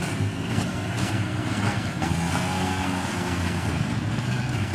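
Engines of several demolition-derby minivans running and revving together in the pit, a loud, steady, overlapping engine drone.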